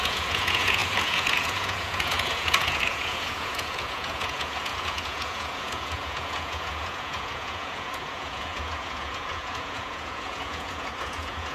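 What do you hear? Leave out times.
Model electric train, a Piko BR 110 locomotive pulling a rake of passenger coaches, running past on layout track: a steady running hum with fine clicking of wheels over the rails.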